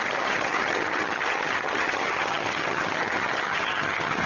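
Audience applauding: many hands clapping together, dense and steady, easing off a little near the end.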